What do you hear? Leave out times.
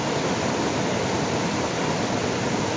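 Shallow river rushing steadily over a stony ford.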